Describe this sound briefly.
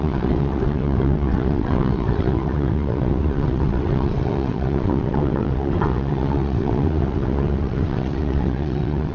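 Chain ferry running close by: a steady low rumble of its engines and hauling chains, with a few faint clicks.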